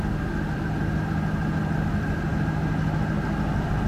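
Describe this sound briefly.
Diesel-electric locomotive of the State Railway of Thailand running as it hauls a passenger train slowly past, a steady engine hum with the rumble of the coaches rolling on the rails.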